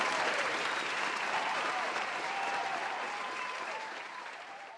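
Audience applauding and cheering, fading out near the end.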